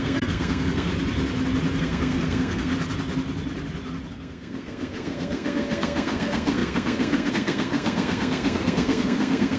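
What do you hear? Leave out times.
Harz narrow-gauge railway carriage running along the line, heard from its open end platform: a steady rolling rumble of wheels on rails with a constant droning tone.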